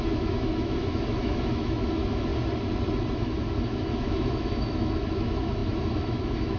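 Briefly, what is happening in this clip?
Steady cabin noise of a jet airliner in flight: engine and rushing air.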